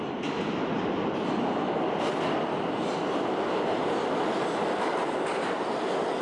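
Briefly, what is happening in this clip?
An R160 subway train pulling into an underground station, its wheels and motors running loud and steady on the rails.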